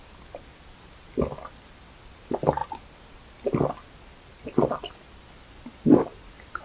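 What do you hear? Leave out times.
Close-miked gulps of a person drinking water from a glass.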